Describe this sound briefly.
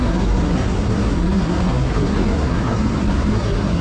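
Light aircraft's piston engine and propeller running at a steady drone, with steady low tones throughout.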